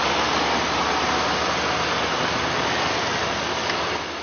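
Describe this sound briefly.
Passing road traffic: cars and a loaded pickup truck go by with their engines running.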